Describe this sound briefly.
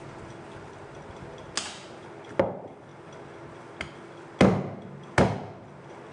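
Butcher's knife chopping through goat meat into a wooden chopping block.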